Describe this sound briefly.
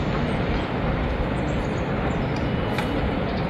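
Steady low outdoor rumble of a city's distant traffic heard from high above, with no distinct events standing out.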